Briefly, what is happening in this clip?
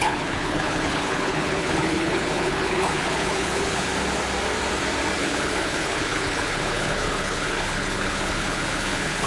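Steady running noise of machinery in a wood-panel factory, with a sharp clack.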